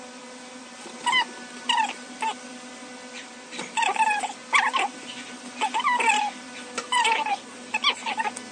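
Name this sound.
puppy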